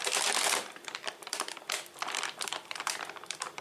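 Plastic bag of thawed cauliflower florets crinkling as it is handled and laid on a kitchen scale: a loud rustle in the first second, then scattered crackles of the plastic as it settles.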